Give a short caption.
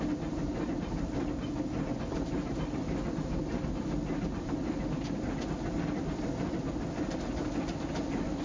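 4-4-0 steam locomotive "C.K. Holliday" under way, heard from inside its cab: a steady, loud running noise of steam and wheels on the track.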